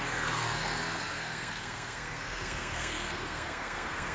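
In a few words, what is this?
vehicle engine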